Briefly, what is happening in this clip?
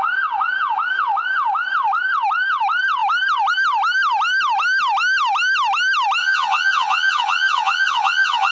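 Loud vehicle siren in a fast yelp.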